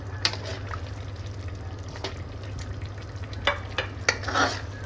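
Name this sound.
ladle stirring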